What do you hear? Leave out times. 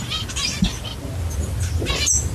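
Small aviary finches giving soft, scattered chirps.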